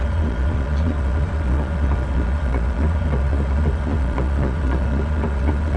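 Komatsu PC100-5 excavator's diesel engine running steadily at idle, a constant low rumble.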